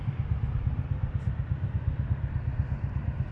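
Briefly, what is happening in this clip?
Outdoor city ambience.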